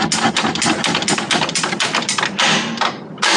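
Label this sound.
power drill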